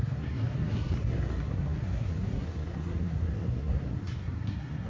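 Night street traffic: a tuk-tuk passing close, with cars and motorbikes running around it, making a steady low rumble.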